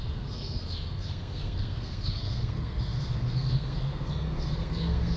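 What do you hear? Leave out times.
Street traffic.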